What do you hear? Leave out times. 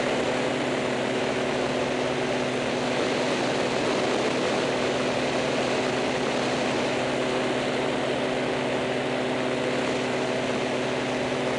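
Propellers of the camera aircraft running at a steady speed, a constant hum made of several even tones over a rushing haze.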